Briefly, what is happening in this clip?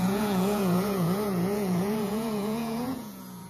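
Diesel four-wheel-drive pickup truck engine held at high revs under full load while pulling a sled.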